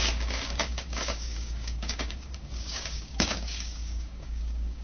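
Dola silk suit fabric rustling in short, irregular swishes as it is handled and smoothed flat by hand, over a steady low hum.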